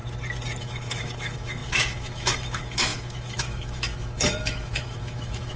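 Metal spoon clinking against the sides of a glass bowl while beating eggs, in sharp, irregular clicks about twice a second, the loudest about one and a half seconds in.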